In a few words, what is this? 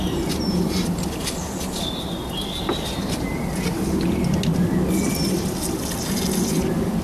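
ratchet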